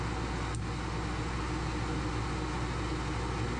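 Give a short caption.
Milling machine running with its automatic quill feed engaged: a steady motor and gear-drive hum.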